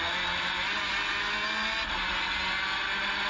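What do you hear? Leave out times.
V6 race car engine heard from inside the cockpit at speed.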